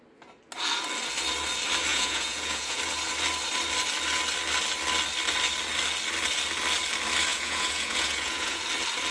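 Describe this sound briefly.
A high-speed die grinder spinning a carbide burr, cutting into the cast-iron port of an EQ Vortec cylinder head to reshape the short side radius.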